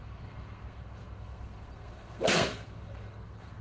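Golf iron striking a ball off a hitting mat: a single sharp crack about two and a half seconds in, the sound of a cleanly struck shot.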